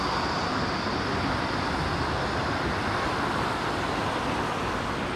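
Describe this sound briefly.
Wheels of an arriving passenger train squealing over a steady rumble of rolling stock.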